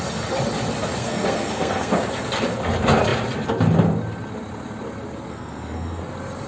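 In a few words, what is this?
wheel loader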